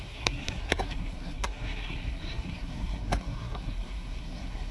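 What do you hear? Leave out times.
Wind rushing over a GoPro on a moving vehicle, with steady low road rumble and scattered sharp ticks.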